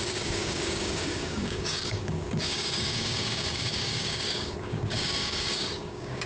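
Cordless electric screwdriver with a torx bit running in two spells to back out the door mirror's mounting screws. It whines for about two seconds, pauses briefly, then runs again for a moment. A few sharp clicks come near the end.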